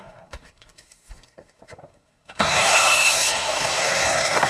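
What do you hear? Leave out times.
Plywood planks scraping and rubbing against wood as they are handled and laid in place.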